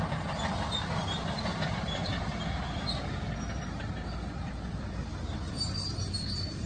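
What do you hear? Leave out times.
Steady rumble of heavy earthmoving machinery and road traffic.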